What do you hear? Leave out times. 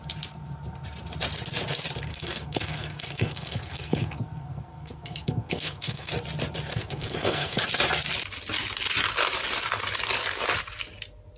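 Hands rubbing together and pressing air-dry clay down on baking paper.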